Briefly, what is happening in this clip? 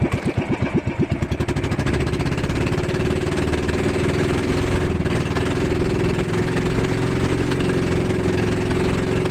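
Outrigger fishing boat's engine chugging slowly in even pulses.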